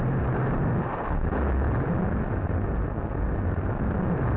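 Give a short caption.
Loud, heavily distorted and clipped audio.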